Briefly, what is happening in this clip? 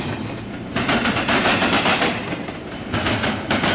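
Double-stack intermodal freight train's well cars rolling past close by: a continuous rumble of steel wheels on rail.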